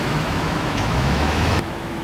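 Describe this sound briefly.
Outdoor ambience of steady traffic rumble with a low hum.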